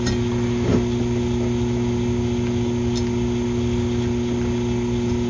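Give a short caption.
Steady low electrical mains hum, with a few faint scattered clicks and taps from hands forcing a softened rubber power cord onto a slotted metal panel.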